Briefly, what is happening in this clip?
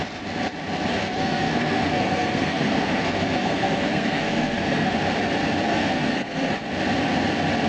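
Propane furnace burner and its electric air blower running with a steady, even roar, with a few brief dips in level.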